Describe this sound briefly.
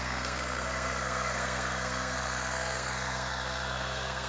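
Sonalika DI 35 tractor's diesel engine running steadily under full load in low-range third gear, dragging a heavy disc implement through loose soil. The new tractor is being run in.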